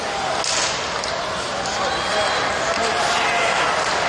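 Ice hockey arena sound: steady crowd chatter and voices, with a sharp clack of hockey stick on puck about two-thirds of a second in and fainter clacks a couple of times after.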